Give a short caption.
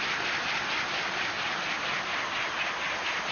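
Steady rushing hiss of wind and small three-bladed wind turbines spinning fast.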